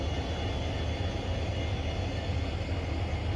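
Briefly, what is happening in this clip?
EMD diesel-electric locomotive's engine running steadily with a deep, even hum.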